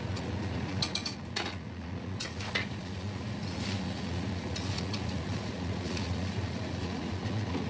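Metal spatula scraping and clinking against a steel wok as fried rice is stirred, in scattered strokes, over a steady low hum.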